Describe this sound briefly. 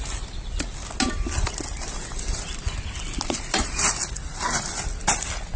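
Unpacking noises: plastic packaging crinkling and the rubber hose of a SUP hand pump being handled, with a few sharp clicks.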